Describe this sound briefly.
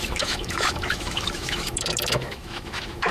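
Honey-and-vodka mixture trickling and splashing in a stainless steel pot, with several short metal clinks.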